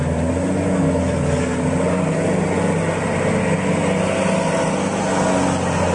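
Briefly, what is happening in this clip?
Large diesel bus engine labouring under load as the bus climbs a steep unpaved hill and passes close by. It is a steady low drone with the revs held fairly constant and wavering slightly.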